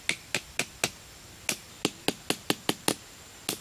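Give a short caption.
Machete blade tapping on the bamboo sticks of a handmade bamboo bird trap.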